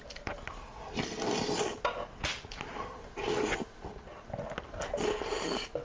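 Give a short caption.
Close-miked slurping of ramen noodles and broth off a wooden spoon, with wet chewing and mouth clicks throughout.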